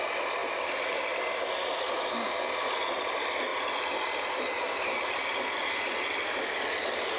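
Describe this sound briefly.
Drilling rig machinery running: a loud, steady mechanical noise that holds even throughout, with faint steady high whines in it.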